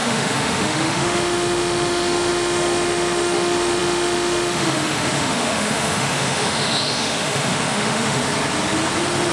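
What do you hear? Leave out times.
Steady loud running noise of an ATC CNC router.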